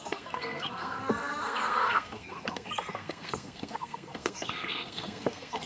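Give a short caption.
Hens clucking and calling close up, with many quick sharp taps of beaks pecking grain off wooden boards.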